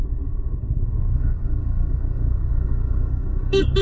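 Motorcycle riding along with a steady low engine and wind rumble, broken near the end by a horn giving two quick toots.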